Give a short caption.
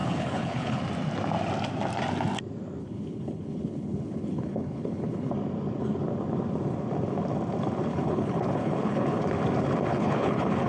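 Toyota FJ Cruiser driving along a gravel track toward the listener.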